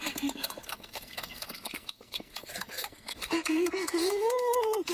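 Wet chewing and lip-smacking of people eating cooked pig intestine: a rapid, irregular run of sharp mouth clicks. About four seconds in, a voice hums, rising and falling.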